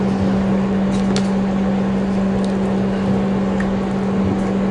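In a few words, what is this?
microwave oven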